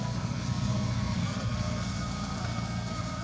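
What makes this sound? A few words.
vehicle engine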